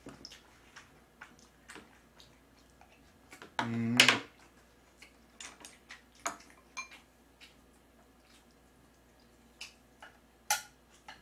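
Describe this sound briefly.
Eating sounds: chopsticks clicking against dishes and a scatter of small mouth clicks from chewing jjajang noodles.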